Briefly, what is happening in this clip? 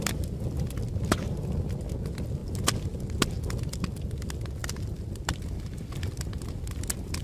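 Wood fire crackling.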